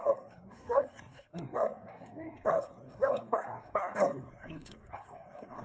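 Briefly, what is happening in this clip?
A dog barking over and over, in runs of barks with short pauses between.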